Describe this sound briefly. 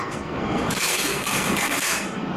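Thin plastic backlight films of an iPhone 6 display crinkling and crackling as they are peeled off and handled with tweezers, in irregular short bursts.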